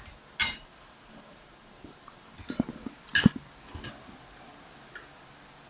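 Metal spoon and fork clinking against a ceramic plate: a few sharp, ringing clinks, the loudest about three and a half seconds in.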